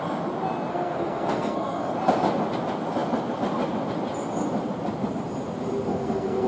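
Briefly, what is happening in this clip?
Tokyo Metro 03 series VVVF-controlled train running into the station past the platform, with a steady rumble and a couple of sharp clacks from the wheels over rail joints.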